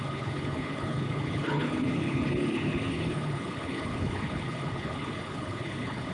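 Steady background rumble and low hum, with a short faint tone about one and a half seconds in.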